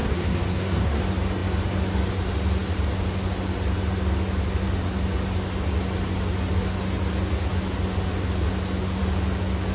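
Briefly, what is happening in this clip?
Gravity-feed paint spray gun hissing as compressed air sprays a heavy coat of clear coat in long passes.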